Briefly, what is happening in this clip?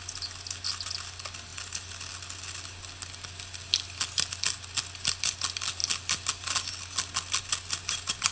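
Sped-up work noise from hanging Kerdi-board panels on a shower wall.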